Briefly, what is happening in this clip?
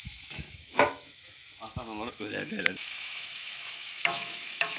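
Meat and sliced onions sizzling in fat on a sac, a wide iron griddle over wood embers, while a wooden spoon stirs and scrapes against the iron.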